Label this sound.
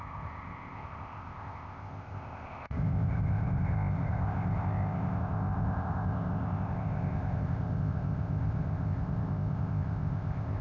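airplane engine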